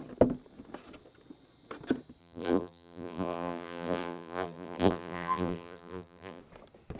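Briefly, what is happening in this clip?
A long cardboard box being handled and opened on a wooden table: the box sliding and knocking on the tabletop, the lid scraping and rustling as it is lifted, with scattered sharp knocks throughout.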